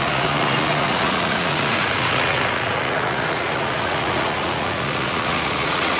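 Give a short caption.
Vintage tractors driving past one after another, their engines running steadily, the sound swelling and fading as each one nears and goes by.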